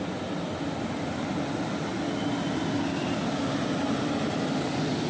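Electric locomotives standing at the platform, a PKP Intercity EP09 with a Vectron coupled behind, give a steady hum with a low drone that grows slightly louder.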